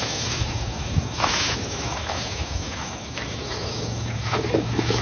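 A steady, high-pitched summer insect chorus, with faint rustling of garden plants and footsteps underneath.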